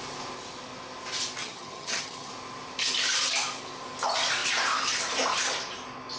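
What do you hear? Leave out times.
Water splashing and sloshing in a shallow basin as a small child is washed by hand, in several bursts.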